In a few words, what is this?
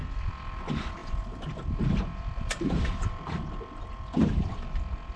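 boat hull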